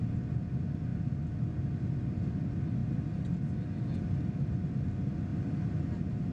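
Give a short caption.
Steady roar of a Boeing 737-800's CFM56-7B turbofan engines and the airflow, heard inside the passenger cabin while the airliner is airborne after takeoff. A faint steady tone sits above the low rumble.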